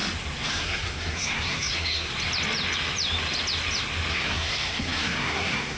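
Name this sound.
dry leaves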